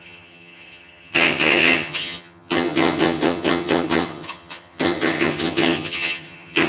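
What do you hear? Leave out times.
Metal spoon rapidly knocking and scraping against a steel pan as cooked, crumbled chicken is chopped and stirred.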